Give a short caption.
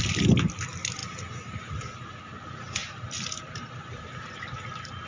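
Water splashing and dripping as a corrugated metal roof is washed and scrubbed by hand.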